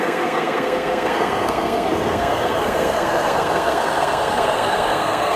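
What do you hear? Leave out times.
Scale RC trucks crawling along under load, a steady whine of motors and gears that drifts up and down in pitch with the throttle.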